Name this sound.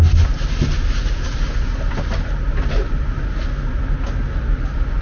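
spray can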